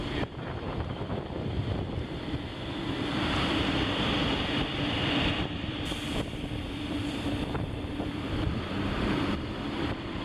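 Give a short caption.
Wind rushing over the microphone on a moving motorcycle.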